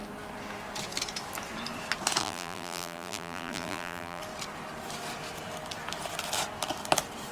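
A knife prying into the seams of a durian's spiky husk while hands pull the husk apart. Scattered small cracks and clicks, with a few sharper ones near the end.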